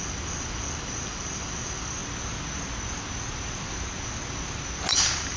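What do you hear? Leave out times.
A golf club striking a teed-up golf ball on a tee shot.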